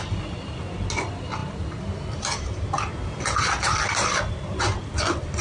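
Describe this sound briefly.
Metal spoon scraping and pressing blended pomegranate pulp through a steel mesh strainer: faint, irregular scrapes and clicks.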